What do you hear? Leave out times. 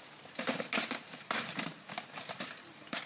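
Rattan swords striking wooden shields and armour in SCA heavy combat: a quick, uneven run of about nine sharp wooden clacks and knocks.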